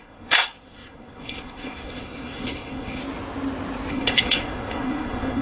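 Ruger 22/45 Lite pistol's slide racked and snapping forward, one sharp metallic click just under half a second in. A few faint clicks follow over a steady low hum as a trigger gauge is set against the trigger.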